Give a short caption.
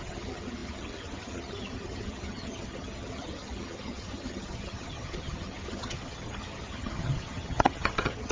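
A shallow rocky stream running, with a steady rush of water.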